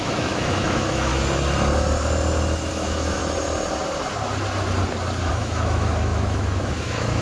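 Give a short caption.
ATV (quad bike) engines running, the pitch climbing and easing off as the throttle is opened and closed.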